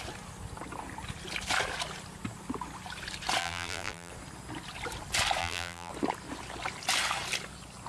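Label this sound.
water splashing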